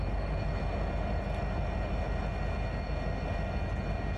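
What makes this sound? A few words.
locomotive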